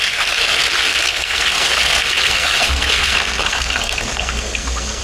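Wall-mounted Twyford Sola toilet flushing: water rushes into the ceramic bowl from the inlet at the top and swirls down the drain. The rush eases off a little over the last couple of seconds.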